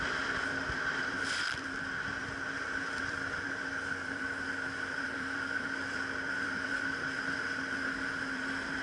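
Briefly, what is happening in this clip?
Jet ski running at speed: a steady engine and jet-pump whine over the rush of water.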